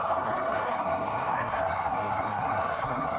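Ambulance siren sounding a fast, steady warble, with a crowd's chatter underneath.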